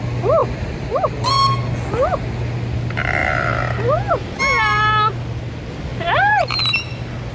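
A gull calling: a string of short rising-and-falling cries, roughly one a second, with a quicker run of notes near the end. A low steady hum runs underneath.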